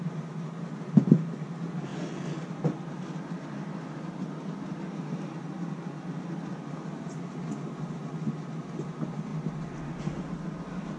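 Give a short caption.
Fleece cage liners being handled and smoothed down by hand, with a few soft knocks, over a steady low hum.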